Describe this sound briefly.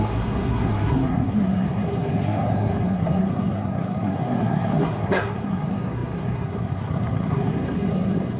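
Ford Mondeo engine running with a failing power steering pump giving a steady pitched whine.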